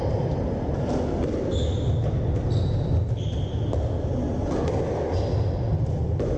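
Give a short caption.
Squash rally.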